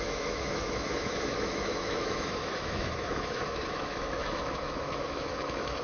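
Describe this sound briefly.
Borehole well's deep-suction water pump running steadily with a constant mechanical hum, flushing soapy water out of the well pipe.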